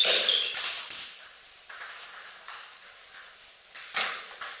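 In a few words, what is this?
table tennis ball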